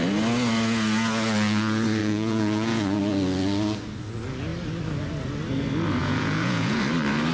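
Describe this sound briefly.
Enduro dirt bike engines racing on a dirt track, their pitch climbing and falling again and again as riders accelerate, shift gear and back off.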